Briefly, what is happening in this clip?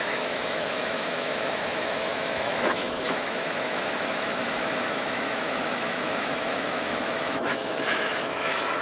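Karcher K4 pressure washer running with its lance head attached, spraying water into a bucket to fill it: a steady hiss of spray over the pump motor's hum.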